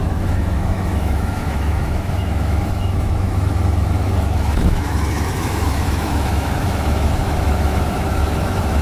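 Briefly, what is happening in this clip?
Kubota combine harvester running steadily while cutting and threshing wheat.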